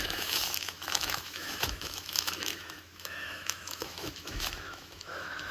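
Packaging being handled and pulled open by hand: faint, irregular crinkling and rustling of a comic-book mailer and its wrapping.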